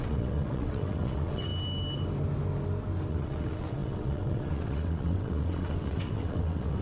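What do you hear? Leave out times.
Scania OmniCity single-decker bus under way, heard from inside: a steady diesel engine drone with rattles, its note rising and falling with speed.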